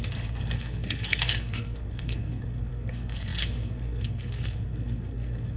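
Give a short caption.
Lettuce leaves being torn apart by hand.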